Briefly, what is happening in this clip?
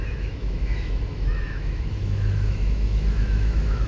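Outdoor daytime ambience: crows cawing repeatedly over a steady low rumble.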